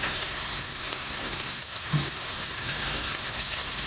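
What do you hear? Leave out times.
Brined red pepper strips frying in a little olive oil in a nonstick pan: a steady, high sizzle as the water from the brine cooks off.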